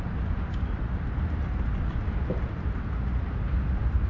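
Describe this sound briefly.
Steady low outdoor rumble, with a few faint clicks.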